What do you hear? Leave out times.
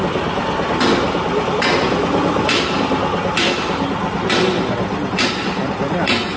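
A grain-cutting machine running with a steady hum.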